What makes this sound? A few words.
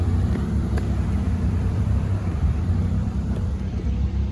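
car engine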